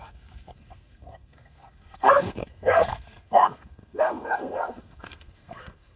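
A dog barking, a quick series of about four barks between two and five seconds in, the last one drawn out longer.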